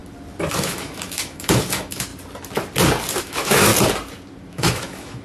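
A taped cardboard box being opened and unpacked: tape pulled off, cardboard flaps handled and crumpled kraft packing paper rustling and crackling in irregular bursts, loudest about two and a half to three and a half seconds in.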